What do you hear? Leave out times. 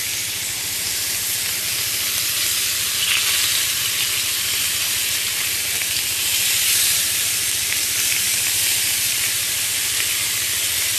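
Pork-wrapped mushroom skewers sizzling steadily on a hot grill pan over an open fire, with a few small pops now and then.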